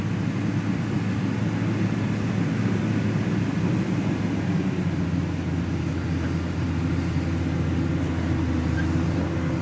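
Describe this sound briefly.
Caterpillar 120K motor grader's diesel engine running steadily as the machine blades soil.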